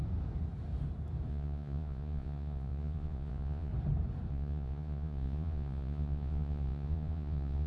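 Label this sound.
car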